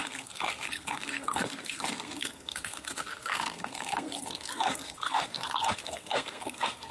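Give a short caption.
Close-miked chewing and biting of coconut palm weevil larvae (coconut worms) dressed in fish sauce.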